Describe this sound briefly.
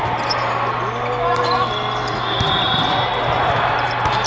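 Indoor volleyball hall ambience: irregular thuds of balls being struck and hitting the floor, short sneaker squeaks on the court and indistinct players' voices, over a steady low hum.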